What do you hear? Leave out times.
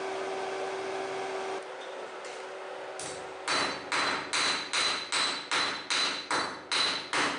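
A forge blower runs steadily with a low hum.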